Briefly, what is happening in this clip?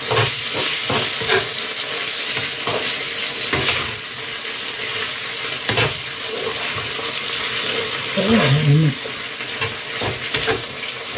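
Sausage and ham sizzling steadily in a frying pan, with frequent sharp clicks and scrapes from a spatula stirring them against the pan.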